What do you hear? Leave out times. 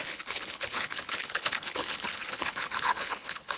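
Fillet knife slicing along a walleye's backbone, the blade scratching and ticking over the rib bones in a quiet, rapid crackle.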